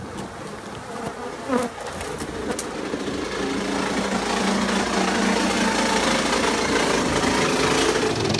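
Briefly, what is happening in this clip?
A swarm of Africanized honey bees buzzing loudly close around the microphone.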